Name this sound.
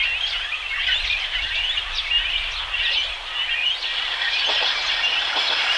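animal chorus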